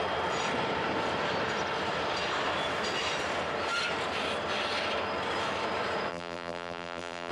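Norfolk Southern covered hopper cars rolling past: a steady rush of steel wheels on rail with thin squealing tones. There is a short, louder sound about three and a half seconds in.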